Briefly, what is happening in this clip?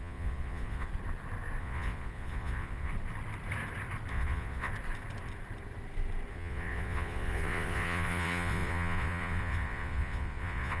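Wind rushing over the microphone with bicycle tyre rumble on rough asphalt while riding.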